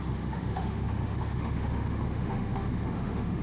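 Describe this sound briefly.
Horse hooves clip-clopping at a walk on cobblestones as a horse-drawn carriage passes.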